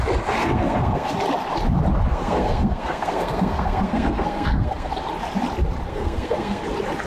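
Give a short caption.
Wind buffeting the microphone, a fluctuating rumble over the wash of small waves against a rock wall.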